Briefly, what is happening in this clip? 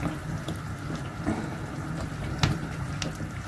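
Spatula stirring watery fish curry in a metal pan: faint liquid sloshing with a few light ticks against the pan.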